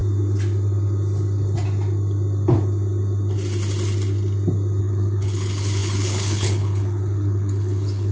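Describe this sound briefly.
Juki industrial sewing machine at work on white cloth: a steady motor hum, with short spells of stitching and cloth rustling.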